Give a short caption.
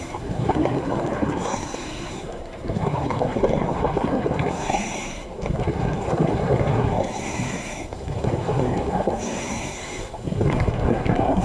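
Scuba diver breathing through a demand regulator underwater, heard muffled through a GoPro's waterproof housing.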